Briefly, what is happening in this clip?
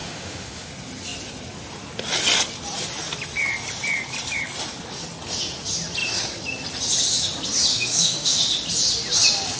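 Birds chirping in short, repeated calls, some in quick groups of three, over a faint outdoor background.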